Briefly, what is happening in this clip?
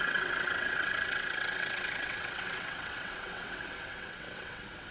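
Airbus H135 (EC135) twin-turbine air ambulance helicopter coming in to land, growing steadily louder as it approaches.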